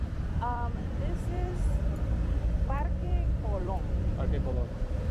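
Steady low rumble of street traffic, with short bits of people talking over it.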